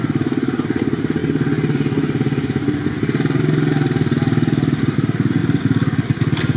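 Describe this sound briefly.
A small engine running steadily, an even low drone of fast pulses.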